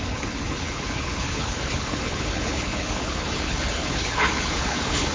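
Steady wash of rain and road traffic noise, with a short horn toot about four and a half seconds in.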